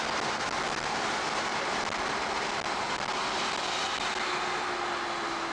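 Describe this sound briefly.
2007 Porsche Cayman S's 3.4-litre flat-six heard from inside the cabin at track speed, pulling hard with its pitch climbing slowly for most of the stretch.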